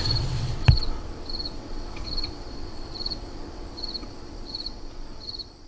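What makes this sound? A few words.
cricket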